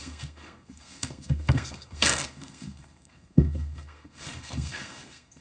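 A cat's paws thudding and scuffing on a carpeted floor as it leaps up and pounces in play, with a few deep thuds and a sharp rustle about two seconds in.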